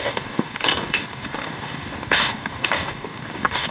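Metal spoon clinking and scraping against a glass bowl as a thick mixture is stirred, with scattered utensil clinks and one louder, brief scraping noise about two seconds in.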